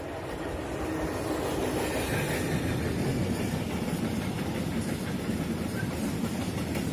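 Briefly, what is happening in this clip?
Freight train hauled by a ZSSK class 131 twin-unit electric locomotive growing louder as it approaches.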